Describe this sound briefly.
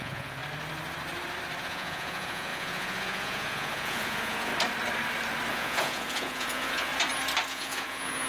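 Dump truck's diesel engine running.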